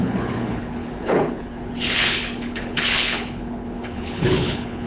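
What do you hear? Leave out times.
Wooden venetian blind worked by its pull cord, the slats clattering and rubbing against each other. A few sharp swishes come first.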